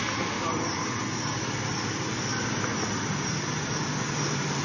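Insects in the forest canopy trilling as one steady high-pitched tone. A low hum comes in about three seconds in.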